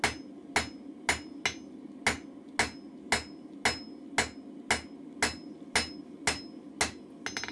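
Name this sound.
hammer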